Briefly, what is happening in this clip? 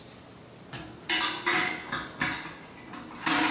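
Stainless steel fittings clinking and clacking irregularly as they are fitted and tightened on the top lid of an Ss Brewtech stainless conical Unitank.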